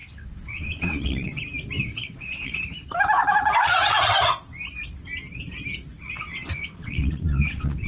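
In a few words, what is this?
turkey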